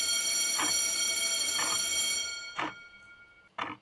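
A bell rings loud and steady for about two and a half seconds, then dies away over the next second. Under it a wall clock ticks about once a second.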